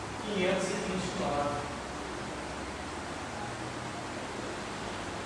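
Steady, even hiss of background room noise with a faint low hum, after a man briefly says a number near the start.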